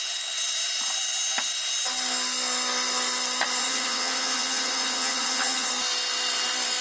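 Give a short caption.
Sieg benchtop milling machine running an end mill through a steel workpiece: a steady motor and spindle whine over the hiss of the cut. It shifts in pitch or breaks off and starts again several times.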